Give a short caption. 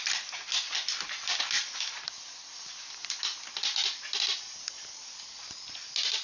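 Electric steam mop hissing as it puts out steam.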